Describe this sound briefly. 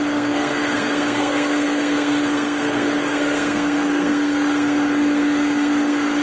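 Meat-processing machinery running steadily: a loud, unchanging motor hum over a rushing noise.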